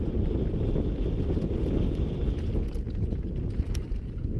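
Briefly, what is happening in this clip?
Mountain bike riding fast down a rocky gravel trail, heard through a rider-mounted action camera: a constant low rumble of wind on the microphone and tyres on gravel, with frequent sharp clicks and rattles from stones and the bike.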